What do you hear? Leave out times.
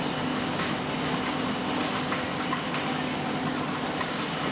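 Corrugated board production line (corrugator) running: a steady mechanical clatter of conveyor belts and rollers carrying cut board sheets.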